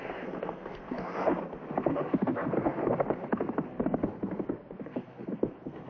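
A horse's hooves clip-clopping in quick, uneven strikes as the horse walks off.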